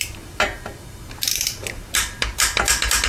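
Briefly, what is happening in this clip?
Ratchet torque wrench clicking in short runs as bolts are tightened down on the air-injection delete cover of a Subaru STI cylinder head.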